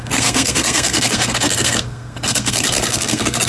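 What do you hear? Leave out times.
Felt-tip marker rubbing quickly back and forth on a small textured canvas as it colours in, in runs of rapid strokes broken by short pauses.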